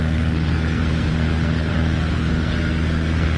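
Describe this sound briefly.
Cessna 172 Skyhawk's piston engine and propeller running at climb power, heard inside the cockpit as a steady, unchanging drone with several even low tones.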